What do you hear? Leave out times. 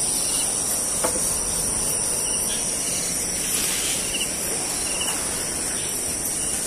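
Steady high-pitched chorus of insects, with faint short trills repeating now and then.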